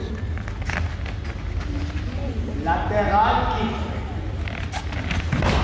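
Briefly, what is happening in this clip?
Sharp thuds from a karate partner demonstration on foam mats.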